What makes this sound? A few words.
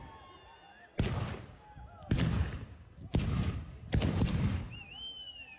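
gunshot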